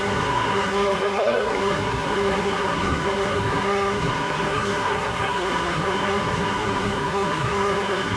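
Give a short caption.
1974 Mercury 20 hp two-stroke twin outboard motor revving up as the throttle is opened.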